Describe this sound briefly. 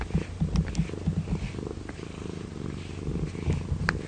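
Domestic cat purring steadily close to the microphone, with scattered small clicks and rustles.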